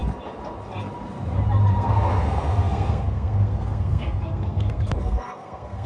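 Interior running noise of a Sapporo streetcar, an A1100 low-floor tram, moving along its street track. A steady rumble swells louder about a second in and holds, with a faint steady whine early on and a few sharp clicks near the end.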